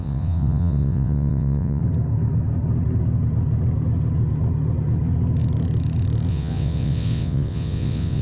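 Fishing boat's outboard motor running steadily, a low even hum.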